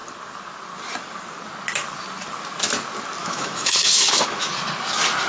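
A sheet of paper being handled: a few soft ticks, then a louder brief rustle of paper about four seconds in, and a fainter one after it.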